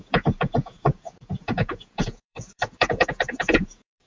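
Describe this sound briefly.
Irregular light clicks and taps of fingers and a polishing cloth working against a glazed ceramic bowl while polishing the metal of a kintsugi repair.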